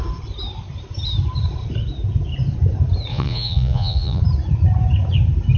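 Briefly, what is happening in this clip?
Outdoor ambience: many small birds chirping in short high notes throughout, over a steady low rumble and a thin steady high-pitched tone.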